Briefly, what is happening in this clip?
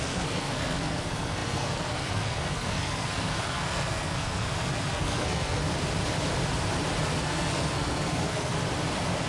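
Ocean surf washing in onto rocks: a steady, dense rush of water with slow, slight swells in loudness.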